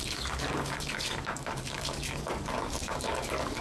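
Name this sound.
pouring water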